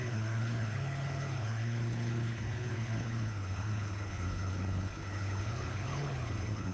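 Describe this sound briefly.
The HP server fans of an RC hovercraft whining loudly and steadily, their pitch rising and falling over and over as the throttle is worked.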